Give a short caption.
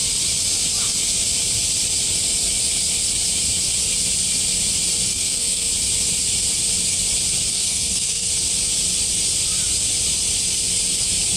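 Cicadas droning in a continuous, steady high-pitched chorus, with a low rumble underneath.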